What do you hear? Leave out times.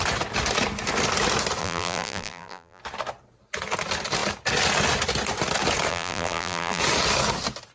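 Paper takeout bag rustling and crinkling as hands open it and pull food out, in two spells of irregular crackling with a short pause between them.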